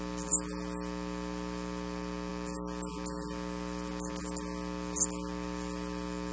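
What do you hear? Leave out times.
Steady electrical mains hum, with a few brief faint high hisses scattered through it.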